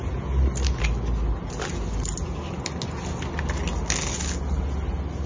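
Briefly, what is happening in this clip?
A paper banknote crinkling and coins clicking down onto a stone countertop.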